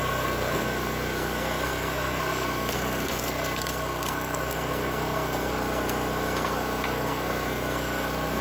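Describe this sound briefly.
Gas engine of a hydraulic log splitter running steadily while a large round is being split.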